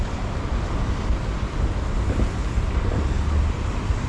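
Wind buffeting the microphone outdoors: a steady, uneven low rumble.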